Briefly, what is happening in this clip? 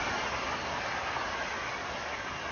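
An LNER Azuma high-speed train passes close by at speed.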